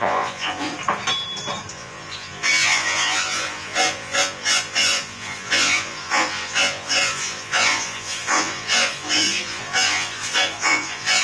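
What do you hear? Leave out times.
Sliced onion frying in oil in a wok.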